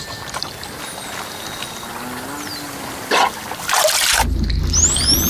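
Water splashes twice, about three and four seconds in, as a swimmer plunges under. The sound then turns muffled and underwater, a low steady rumble with several dolphin whistles sweeping up in pitch.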